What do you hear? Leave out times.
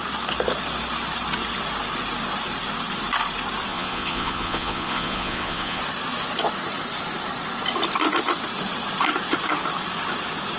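Water swirling steadily down a whirlpool vortex drain, with occasional sharp plastic clicks and knocks.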